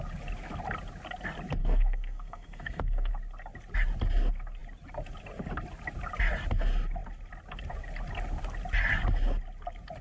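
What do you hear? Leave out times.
Kayak being paddled.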